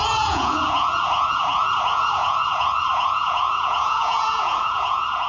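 Emergency vehicle siren in fast yelp mode, its pitch sweeping up and down about three times a second, fading away toward the end as the vehicle moves off.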